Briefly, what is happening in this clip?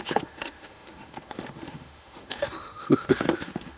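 Scattered clicks, knocks and rattles of gear being handled in a model-flying field box.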